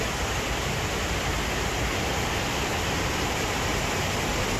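Large waterfall flowing fast: a steady rush of falling water, loud and unbroken.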